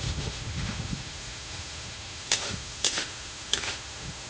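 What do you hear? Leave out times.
Dipping sauce sizzling in a steel wok while it is stirred.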